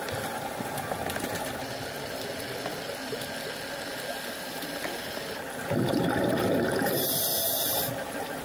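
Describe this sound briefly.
Scuba diver breathing through a regulator underwater.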